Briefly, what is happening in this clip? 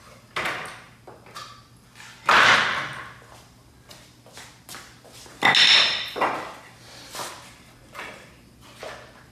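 Blows on a wooden pallet as its bottom deck boards are knocked off by hand.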